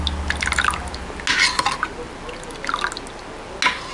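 A metal spoon stirring milk in a stainless steel saucepan: soft liquid swishing with a few sharp clinks of the spoon against the pan, the loudest about one and a half seconds in and again near four seconds.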